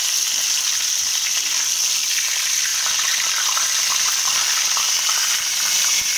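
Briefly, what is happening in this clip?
Small whole river fish shallow-frying in hot oil in an iron kadai: a steady, bright sizzle. A spatula now and then scrapes the pan as the fish are turned.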